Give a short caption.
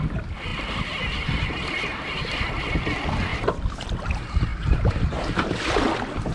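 Wind buffeting the microphone and choppy sea water splashing against a plastic fishing kayak's hull, a steady noisy wash with a faint high whine coming and going.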